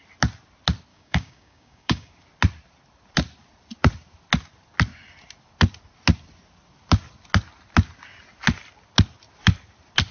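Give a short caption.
Small Gränsfors Bruk Outdoor Axe chopping through the stem of a thin pine sapling.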